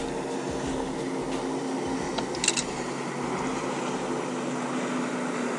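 A fishing boat's motor running with a steady hum, with wind rumbling on and off against the microphone.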